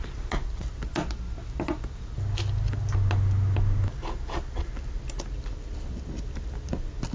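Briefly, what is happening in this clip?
Small clicks, taps and scratches of a precision screwdriver, plastic spudger and fingers on an iPhone 12's metal brackets and logic board during reassembly, scattered irregularly.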